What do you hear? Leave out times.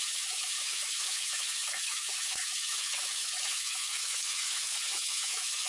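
Cubed mutton sizzling in hot peanut oil in a pressure cooker.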